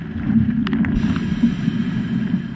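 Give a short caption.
Underwater sound around a scuba diver.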